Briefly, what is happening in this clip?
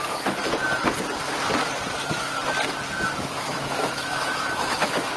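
Water and wind rushing past a fast-sailing A-Class catamaran, with spray hissing off the hull. A thin, wavering high whistle runs through the rush.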